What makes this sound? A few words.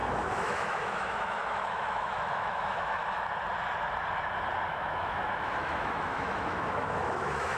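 jet airliner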